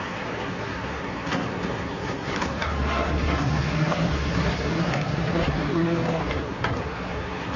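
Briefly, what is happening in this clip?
Hi-Ranger 5TC-55 bucket truck's engine running with its hydraulic system working as the controls at the rear are operated.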